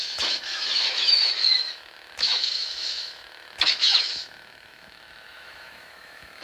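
Sabermach Dark Storm lightsaber playing its 'Crystal Focus' sound font through the hilt speaker. A steady electric hum is broken by several sudden loud effect sounds as the blade is moved.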